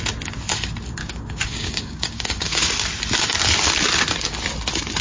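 Small plastic bags of diamond-painting drills crinkling as they are handled, a dense crackle that grows louder about halfway through.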